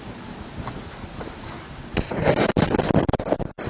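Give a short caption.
Hard plastic parts of a ride-on toy being handled as the seat is freed.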